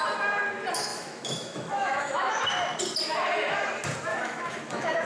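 Indoor volleyball rally in a gymnasium: several sharp smacks of hands and arms striking the ball, between voices calling out across the hall.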